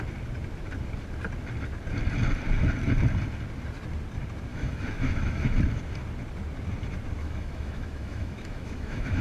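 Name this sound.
fishing reel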